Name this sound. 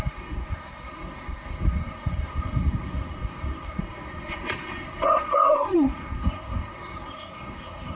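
golf club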